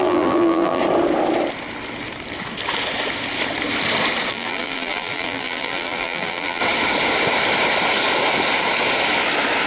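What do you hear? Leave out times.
Steady rush of water and wind on open water.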